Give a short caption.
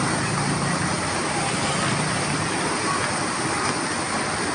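Rain-swollen river or drain in full spate, its water rushing steadily.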